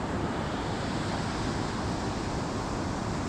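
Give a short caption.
Steady rush of surf washing onto the beach, with wind buffeting the microphone.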